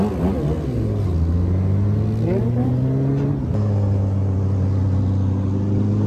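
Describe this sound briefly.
Motorcycle engines.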